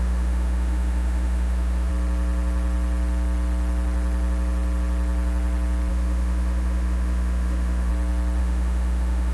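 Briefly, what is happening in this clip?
Steady low electrical hum, a constant buzz with evenly spaced overtones that never changes, typical of mains hum on a recording line carrying no programme sound.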